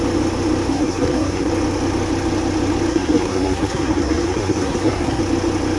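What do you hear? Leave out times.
2006 Volkswagen Crafter's 2.5-litre five-cylinder TDI diesel engine idling steadily at about 735 rpm.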